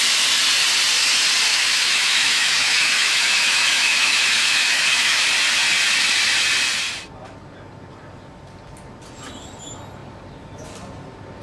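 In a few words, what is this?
air brake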